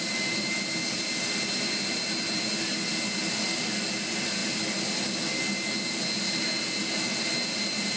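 Jet truck's turbine engine running steadily with the truck standing still before its run: a loud, even rush with a thin high whine over it.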